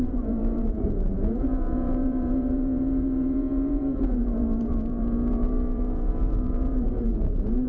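Rally car engine heard from inside the cabin, running hard at high revs under load over steady road rumble. The pitch dips briefly about half a second in, again about three and a half seconds in, and near the end, as the throttle is lifted or a gear changes.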